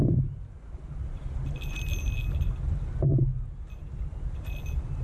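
Small bite bell clipped to a beach-casting rod jingling briefly twice, with thin metallic rings, over a steady low rumble and two dull thumps.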